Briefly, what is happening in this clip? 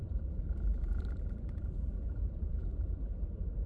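Car cabin noise while driving slowly on a snow-covered road: a steady low rumble from the tyres and engine, with a few faint clicks.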